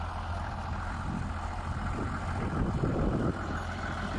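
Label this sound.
tractor engine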